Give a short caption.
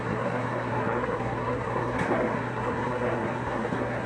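Steady hiss of a brass gas torch's flame burning on its fuel cylinder.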